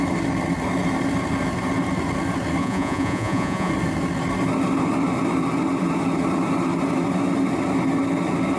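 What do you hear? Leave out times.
Homemade single-jet propane burner running with a steady rushing flame noise.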